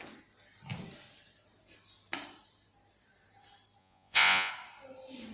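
Kitchen knife cutting a peeled mango into chunks over a ceramic plate, the blade knocking against the plate three times; the loudest knock, a little past four seconds, rings briefly.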